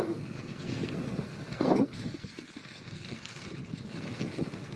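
Mountain bike rolling fast down a surfaced trail: steady tyre rumble and rattling of the bike, with wind buffeting the microphone. There is a brief louder burst about two seconds in.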